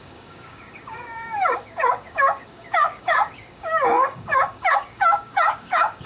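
A man imitating a wild turkey's yelp with his bare mouth and no call or diaphragm: the lost call of a young turkey or hen scattered from the flock, trying to regroup. After about a second of quiet, a run of about a dozen short yelps, each falling in pitch, about three a second.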